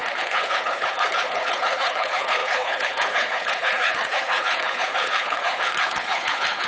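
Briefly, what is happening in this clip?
A three-rail O gauge model freight train rolling past on its track, hauled by a model PRR I1 Decapod steam locomotive: a steady metallic running of wheels on the rails that slowly gets quieter as the train moves away.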